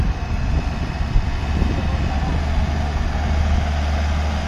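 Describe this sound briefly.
Truck engine running hard under load, working through loose, freshly dug soil.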